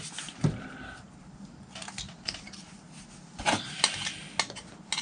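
Hard plastic model-kit parts being handled: a sprue of plastic wheels and a plastic car body clicking and tapping against each other and the bench. Scattered light clicks, with a sharper one about a second in and a small cluster a little past the middle.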